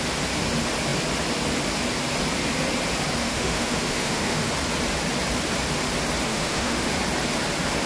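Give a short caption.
Waterfall rushing steadily, heard close up, with the water running low over the falls.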